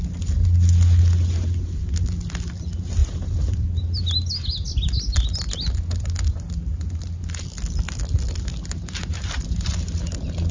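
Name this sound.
twig fire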